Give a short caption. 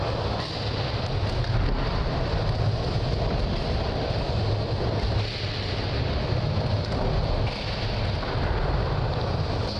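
Skateboard wheels rolling on a wooden mini ramp: a steady rumble with a hiss above it.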